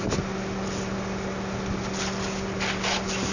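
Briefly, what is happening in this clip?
An engine drones at a constant speed, with a fire hose hissing and spattering as water is sprayed onto burning wreckage in irregular bursts.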